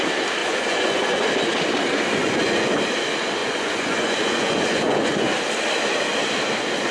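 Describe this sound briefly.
VIA Rail passenger train passing close by: the diesel locomotives go past with a steady low engine drone.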